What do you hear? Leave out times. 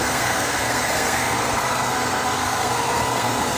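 Hand-held hair dryer blowing steadily to dry the spray put on to hold a lace wig, its motor whine a steady tone over the rush of air.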